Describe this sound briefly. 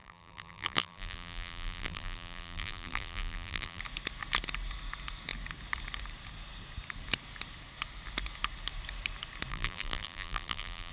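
A sled being towed over snow, heard through a GoPro's waterproof housing: a steady rush of wind and snow noise with a low rumble, and frequent sharp knocks as the sled bumps over the snow.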